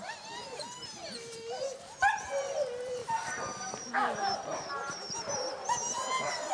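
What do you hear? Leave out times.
A pack of harnessed sled dogs making an overlapping chorus of barks, whines and long gliding howls. This is the excited noise of sled-dog teams waiting in harness to run.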